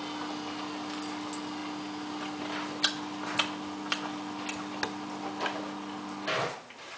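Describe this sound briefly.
Samsung WF8804RPA front-loading washing machine winding down from an 800 rpm inter spin: a steady motor hum with a slowly falling whine as the drum slows.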